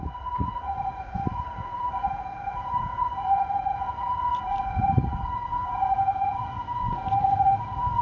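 Level-crossing warning bell ringing steadily in two alternating tones, one high and one lower, each held about half a second. Beneath it are the low rumble and several heavy knocks of an Enshu Railway 2000-series electric train pulling out of the station towards the crossing.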